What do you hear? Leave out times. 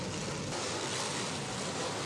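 Several race car engines running in a low, steady rumble, mixed with indistinct voices of a crowd or announcer.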